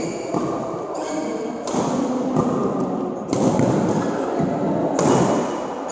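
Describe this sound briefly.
Badminton rally.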